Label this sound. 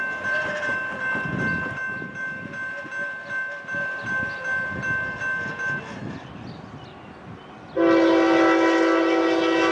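train horn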